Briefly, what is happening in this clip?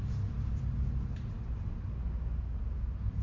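Light, scattered clicks and knocks of a cooling fan and shroud assembly being worked up into a tight engine bay, over a steady low rumble.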